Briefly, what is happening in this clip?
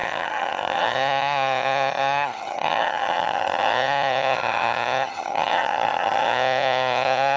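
Maestro mini two-stroke petrol chainsaw ripping lengthwise through a sengon log.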